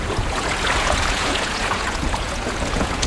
白沙港, Beigan Township - Small port
Sound of the waves, Very hot weather, Small port, Pat tide dock
Zoom H6 XY +Rode NT4